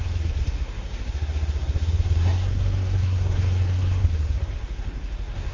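Kawasaki Ninja 300's parallel-twin engine running at low revs while the bike rides slowly over a rough, muddy dirt track. The engine note dips about half a second in and again near the end as the throttle eases.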